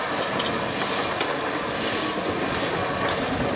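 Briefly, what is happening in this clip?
An LMS 4F 0-6-0 steam locomotive and its train of coaches running past, giving a steady, loud, continuous noise.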